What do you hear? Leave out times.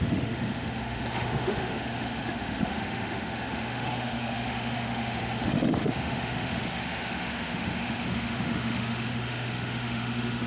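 Takeuchi TB125 compact excavator's Yanmar 3TNV82A three-cylinder diesel running steadily, with a few knocks.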